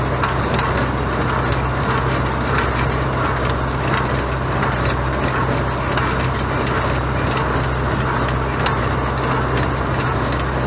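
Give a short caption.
Renault 656 tractor's engine running steadily under load, driving a Renault 100 small square baler through its PTO shaft. The baler is picking up and packing clover hay, and the steady low hum runs under the clatter and crunch of the machine.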